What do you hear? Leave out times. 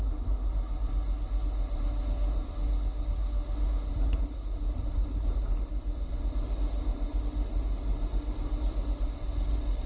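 Steady wind rushing and buffeting over the microphone of a camera on a moving e-bike, with road noise and a steady low hum underneath.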